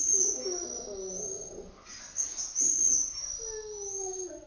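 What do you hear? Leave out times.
Rottweiler howling in two long calls, each carrying a thin high whine.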